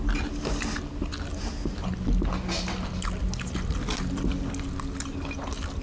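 Eating at a meal: chewing and biting, with scattered small clicks of hands and cutlery on plates over a faint low steady hum.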